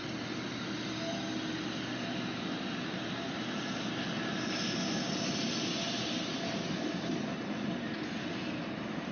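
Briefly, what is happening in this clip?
Fukui Railway streetcar pulling away over curved track, its wheels rumbling on the rails.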